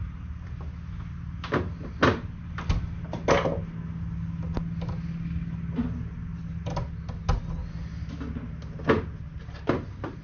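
Plastic dye jars and an electric kettle being picked up and set down on a metal counter, a series of sharp clacks and knocks with the loudest about two, three and a half and eight and a half seconds in, over a steady low hum.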